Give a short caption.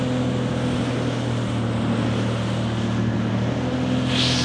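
Motorboat engine running steadily under way, with water rushing past the hull.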